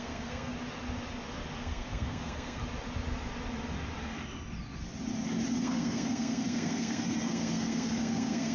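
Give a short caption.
Veneer peeling line machinery running with no speech.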